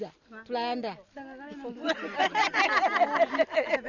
Sebungwe River Mouth, Binga, Zimbabwe - We are the Tuligwasye Women...
the chairlady of the women's group Tuligwasye thanks Zubo and other supporters, one of the women members joins in saying with more seeds and more water... they would even work harder...!